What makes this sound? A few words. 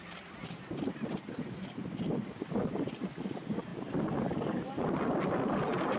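wind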